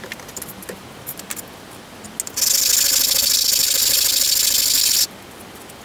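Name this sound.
sandpaper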